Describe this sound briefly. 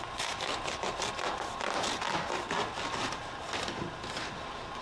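A knife cutting through a section of pipe insulation along a miter line: a run of irregular crackling, crunching strokes in two spells.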